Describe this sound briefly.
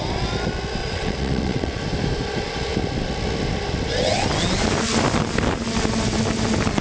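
3DR Solo quadcopter arming with a couple of short high beeps.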